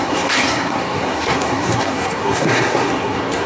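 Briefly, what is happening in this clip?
A few light clicks and knocks of hands and tools working metal brake lines and suspension parts under a car, over a steady low hum.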